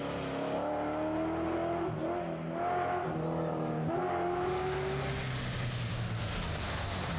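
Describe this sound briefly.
2002 Ford Falcon Pursuit 250 ute's V8 engine, driven hard as a rally car. It accelerates through the gears, its pitch climbing on each gear and dropping at every upshift, over several runs.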